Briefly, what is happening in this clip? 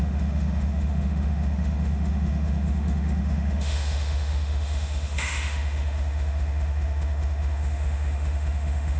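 CSX diesel-electric locomotive engine idling with a loud, steady low drone while the train stands still.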